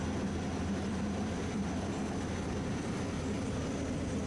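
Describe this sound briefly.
Heavy truck's diesel engine running steadily, heard from inside the cab while driving on a gravel road.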